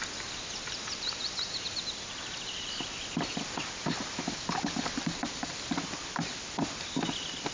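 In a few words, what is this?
knocks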